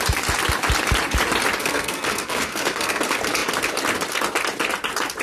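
Audience applauding, a dense patter of many hands clapping that dies away at the very end.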